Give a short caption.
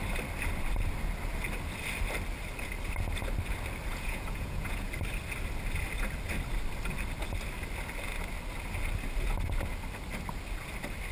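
Water sloshing and slapping against the hull of a small sailing dinghy under way, with wind on the microphone and scattered light knocks.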